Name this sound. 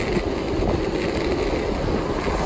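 skateboard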